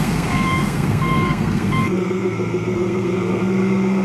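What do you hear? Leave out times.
Vehicle engine sounds in several separate stretches that switch abruptly.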